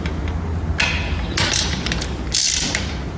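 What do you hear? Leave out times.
Ratchet wrench clicking in several short bursts as its socket is worked on the cylinder head bolts of a Ford Fiesta 1.3 engine.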